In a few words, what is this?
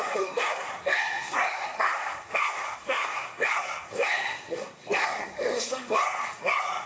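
dog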